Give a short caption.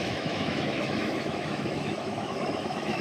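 A vehicle's engine running.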